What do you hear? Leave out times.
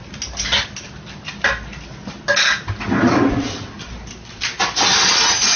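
Kitchen clatter of dishes and utensils being handled on a counter.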